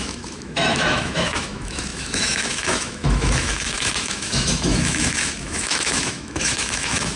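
Packaging being opened by hand: wrapping crinkling and rustling in irregular bursts.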